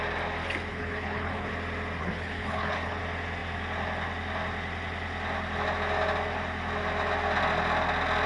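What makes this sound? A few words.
exhaust heat shield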